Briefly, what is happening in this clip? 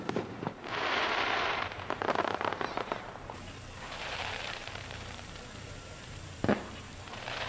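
Aerial firework shells bursting.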